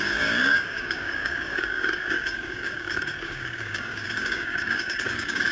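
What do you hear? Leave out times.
Suzuki RM250 two-stroke dirt bike engine running at low revs while ridden slowly, heard from the rider's helmet camera, with a couple of brief rises in revs.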